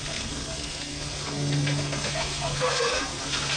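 Food sizzling and frying on a hot griddle, with a steady low hum underneath. About two and a half seconds in there is a brief louder rasping noise, and a few sharp knocks near the end.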